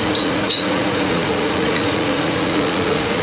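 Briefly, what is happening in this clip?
Metal lathe running steadily with its chuck spinning.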